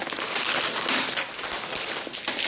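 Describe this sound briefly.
Rustling and crinkling of a pump carry bag being handled as an infusion pump is slid into its clear-windowed pouch, in irregular rustles with a few short knocks.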